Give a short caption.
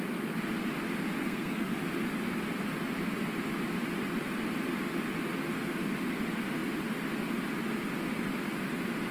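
Steady, unchanging rushing noise of river water, with no distinct events.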